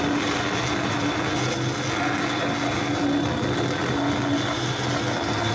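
Bandsaw running steadily as its blade cuts through an end-grain wooden chopping board, a constant machine hum under the noise of the cut.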